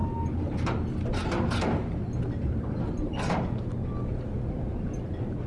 Marina, Red Bridge State Recreation Area, Amboy, IN, USA - Boats knocking against a pier, Red Bridge State Recreation Area
Boats knocking against a pier, Red Bridge State Recreation Area. Recorded using a Zoom H1n recorder. Part of an Indiana Arts in the Parks Soundscape workshop sponsored by the Indiana Arts Commission and the Indiana Department of Natural Resources.